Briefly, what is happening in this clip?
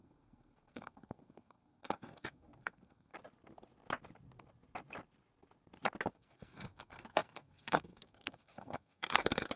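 Handling noise on a workbench: scattered clicks and knocks as a plastic knob-setting tool and a metal guitar effects pedal are picked up and set down.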